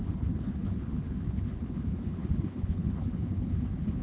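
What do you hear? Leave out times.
Pencil scratching faintly on a sheet of paper in short sketching strokes.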